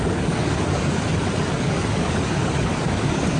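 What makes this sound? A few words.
stream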